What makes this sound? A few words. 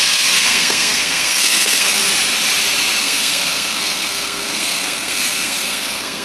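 hiss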